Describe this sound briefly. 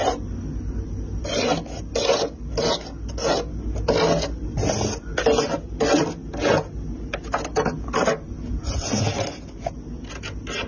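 Thick, flaky freezer frost being scraped off the freezer's inner walls with a hand scraper.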